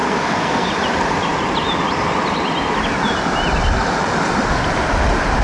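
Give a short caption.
Steady rush of a flowing river.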